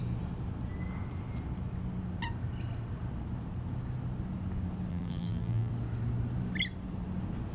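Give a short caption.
Rainbow lorikeets giving a handful of short, sharp, high chirps and screeches.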